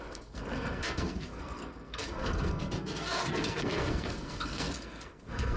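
Sheet-metal chimney pipe and rain cap scraping, clicking and knocking as they are slid and fitted back onto the flue pipe, with rustling from handling.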